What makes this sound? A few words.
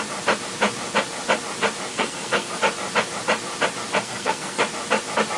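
dog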